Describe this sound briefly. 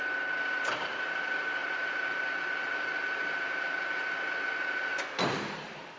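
Kingston HL4000 engine lathe running with its spindle turning: a steady high gear whine over the motor hum.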